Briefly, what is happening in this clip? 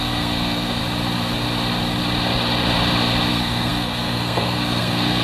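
Steady hum and hiss of an old 1983 police dispatch tape recording in a pause between radio transmissions.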